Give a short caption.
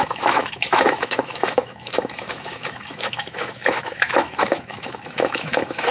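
A dog eating boiled rice and egg from a bowl: wet chewing, lip-smacking and licking in uneven bursts of quick clicks.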